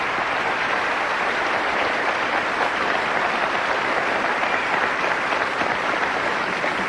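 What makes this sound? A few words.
applause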